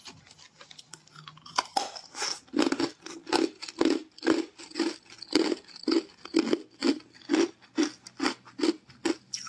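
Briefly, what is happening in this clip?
Hard clear ice cubes being bitten and chewed in the mouth.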